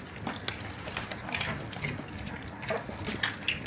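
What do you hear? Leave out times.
Four-week-old pit bull puppies whimpering and scrabbling about in a plastic tub, with irregular clicks, scratches and chewing as they eat raw chicken gizzards.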